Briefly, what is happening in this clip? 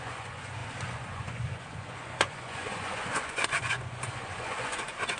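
Kitchen knife cutting fresh ginger on a cutting board, over a steady low hum. There are a couple of single sharp clicks while the root is being peeled.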